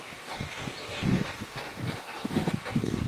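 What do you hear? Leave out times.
Horse walking on soft dirt ground, its hooves falling in dull clusters of thuds.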